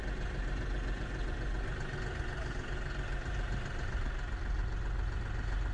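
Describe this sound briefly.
Compact tractor engine running steadily, loud and unbroken.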